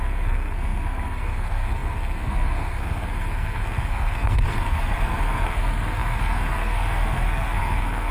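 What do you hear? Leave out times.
Yamaha TT600RE single-cylinder four-stroke dirt bike riding along a gravel track: a steady mix of engine, wind and road noise.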